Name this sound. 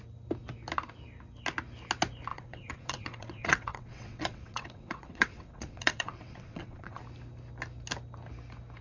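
wire connectors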